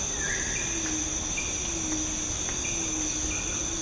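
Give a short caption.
Congo Basin rainforest ambience.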